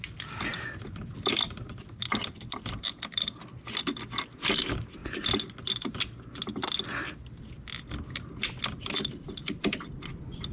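Irregular clicks, taps and rattles of parts and tools being handled by hand in an engine bay, around the ignition coil and spark plug wells of a Ford 5.4L Triton V8.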